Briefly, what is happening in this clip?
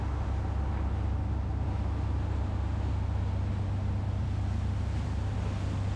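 A 1997 Alden 34 motorboat under way at cruising speed in open ocean: a steady low engine drone, over the rush of wind and water along the hull.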